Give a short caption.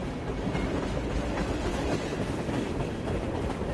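Freight cars of a CSX mixed freight train rolling past close by: a steady rumble with a rapid clickety-clack of steel wheels on the rails.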